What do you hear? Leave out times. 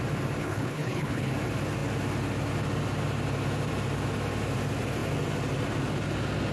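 Diesel generator engine running steadily and loudly, with a strong low hum under a wide noise.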